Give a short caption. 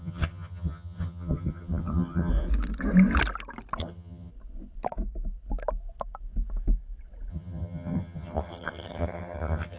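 Lake water sloshing and splashing around the nose of a skimboard, with a camera mounted on it that goes under the surface.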